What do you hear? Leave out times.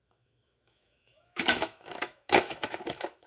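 Plastic RC buggy body shell clicking and rattling as it is handled and pressed down onto the chassis.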